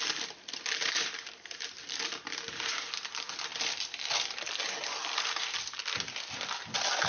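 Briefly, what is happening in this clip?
Parchment paper crinkling and rustling in irregular bursts as hands fold it back and peel it away from a slab of set fudge.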